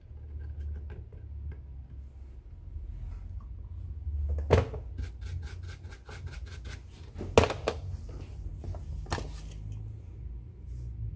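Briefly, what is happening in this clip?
A cotton swab scrubbing the solder side of a TV power board, giving a light scratchy rubbing with scattered small clicks.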